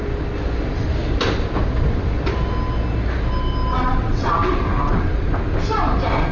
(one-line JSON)
{"title": "Qizhang Station, Xindian District, New Taipei City - Platform", "date": "2012-06-28 16:30:00", "description": "in the Qizhang Station Platform, Zoom H4n+ Soundman OKM II", "latitude": "24.98", "longitude": "121.54", "altitude": "27", "timezone": "Asia/Taipei"}